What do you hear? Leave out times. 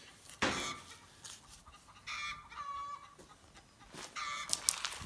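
Chickens squawking and clucking in the background.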